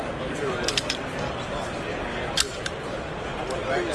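Steady crowd babble of a busy exhibition hall, with a few sharp clicks from a Steyr L9-A2 pistol being handled: three close together about a second in, then single clicks later.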